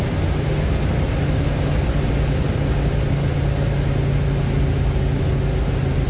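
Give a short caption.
1971 Chevrolet Chevelle driving at a steady cruising speed, its engine drone and road noise heard from inside the cabin.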